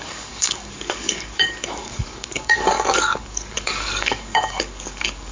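Metal spoon clinking and scraping against a glass bowl while stirring and scooping lentil soup: a string of sharp clinks, a few ringing briefly, with a longer scrape about two and a half seconds in.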